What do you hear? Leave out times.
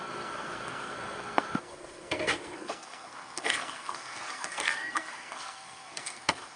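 Masala sizzling in a pressure cooker as raw chicken pieces are added.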